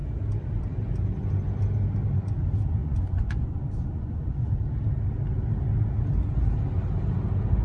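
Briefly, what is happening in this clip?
Inside the cabin of a 2015 Mercedes-Benz C300 4MATIC.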